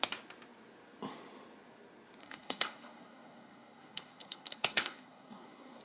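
Small cutting pliers snipping and nicking the insulation off a power-cord wire to strip it: a series of sharp clicks, several close together in the second half.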